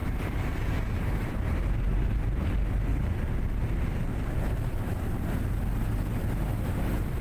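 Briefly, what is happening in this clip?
Passenger ferry under way: a steady, deep low rumble from its engines, with a haze of water and wind noise over it.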